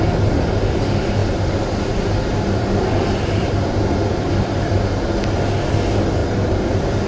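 Toshiba passenger lift cab travelling upward, heard from inside the car: the steady ride noise of the moving lift, a low hum with a rumble.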